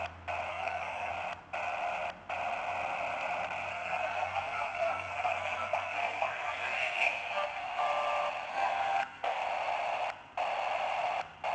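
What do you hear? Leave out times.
FM radio built into a Little Rabbit torch flashlight hissing with static through its small speaker.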